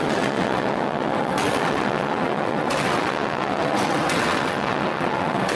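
Hydraulic open-die forging hammer striking a red-hot steel billet in a steady rhythm, five sharp blows about a second and a half apart, over a constant loud din of the running machinery.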